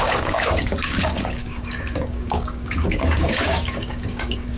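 Bathwater splashing and sloshing in short, irregular splashes as a baby plays with a plastic toy boat in the tub.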